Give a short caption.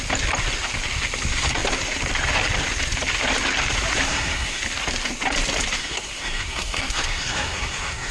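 Mountain bike rolling downhill over loose rock and gravel: tyres crunching and the bike rattling, with irregular sharp clicks and knocks as it hits rocks. Wind rumbles steadily on the chin-mounted camera's microphone.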